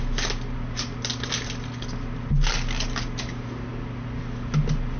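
Foil trading-card pack wrapper crinkling as the cards are slid out and handled: a few soft crinkles and clicks, with a knock about two and a half seconds in.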